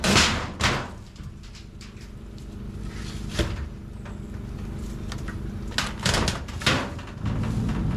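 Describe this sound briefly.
Repeated knocks and bangs over a small engine running steadily.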